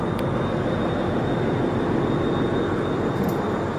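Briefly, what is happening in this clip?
Diesel power-plant generator sets running with a steady, loud drone, a thin high whine held over it.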